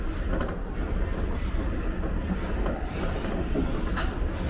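Shonan Monorail suspended rubber-tyred car running along its overhead track beam, heard inside the car as a steady low rumble with a couple of faint clicks.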